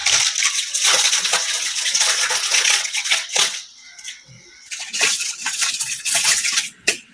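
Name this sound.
meat pouring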